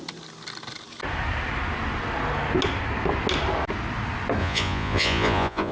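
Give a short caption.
Hands handling and wiping a plastic scooter front fender on a workbench: rubbing and scraping of plastic and cloth with many light clicks and knocks of plastic and small tools, in separate stretches with quieter gaps.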